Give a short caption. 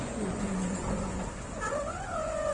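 JCB backhoe loader's diesel engine running and revving as it works its loader bucket.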